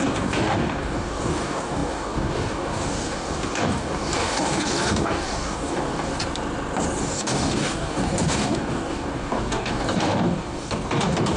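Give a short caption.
Pneumatic nail guns firing nails through plywood roof sheathing into wooden rafters: sharp shots, some in quick runs and some single, with the knock of boards being set down.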